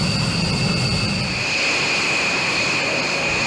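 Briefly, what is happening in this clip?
B-1B Lancer's General Electric F101 afterburning turbofans running at taxi power: a steady high jet whine over a low rumble.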